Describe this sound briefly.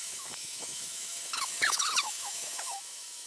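End mill cutting a slot in a cold-rolled steel block on a milling machine.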